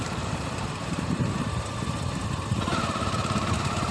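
Motorcycle engine running while riding at speed, with wind rumbling on the microphone. A faint whine joins about three seconds in and slowly rises in pitch.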